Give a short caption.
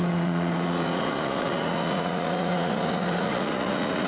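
Peugeot 106 rally car engine heard from inside the cabin, driving hard along the stage.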